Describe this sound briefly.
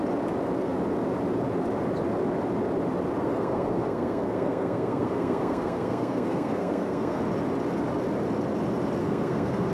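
SRN4 hovercraft's Rolls-Royce Proteus gas turbines and propellers running, heard from inside the flight deck as a loud, steady roar with a low hum underneath.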